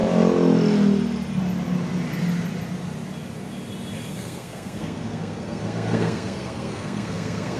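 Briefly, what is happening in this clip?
A motor vehicle's engine is heard running.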